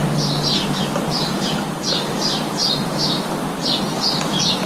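A bird chirping over and over, faintly: short high chirps at about three a second.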